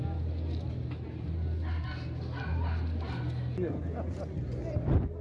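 Indistinct chatter of several people, over a low hum that comes and goes. One sharp, loud sound stands out near the end.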